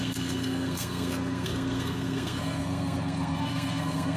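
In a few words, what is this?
howitzer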